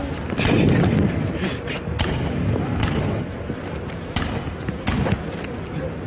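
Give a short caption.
A football being kicked and touched with the foot.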